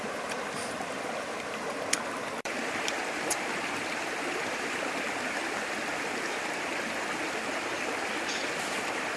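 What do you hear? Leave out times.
Steady rush of a flowing stream.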